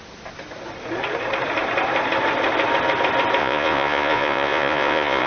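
Electric sewing machine starting to stitch about half a second in, its motor whine rising in pitch as it comes up to speed, then running steadily.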